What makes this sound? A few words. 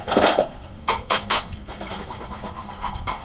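scissors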